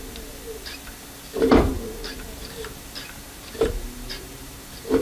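Electric scooter hub motor jerking in short pulses with the throttle held, about one every one to two seconds, three times. Each pulse is a sudden knock with a brief whine that falls away, with faint ticking between pulses. It will not drive continuously: the controller cuts power the moment the wheel starts turning.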